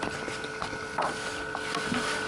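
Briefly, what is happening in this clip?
Flour being scattered and spread by hand over a wooden tabletop.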